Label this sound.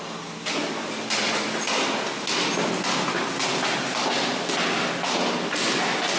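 footsteps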